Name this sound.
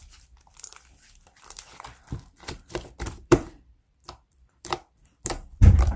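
slime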